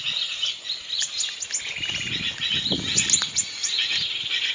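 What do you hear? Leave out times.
Small birds chirping and twittering in a dense chorus.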